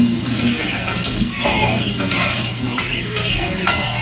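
Steaks sizzling in a frying pan, with a utensil stirring and scraping against the pan, and a sharp click about three and a half seconds in.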